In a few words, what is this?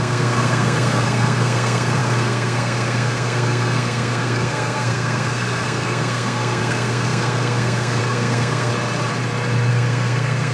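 kitchen machinery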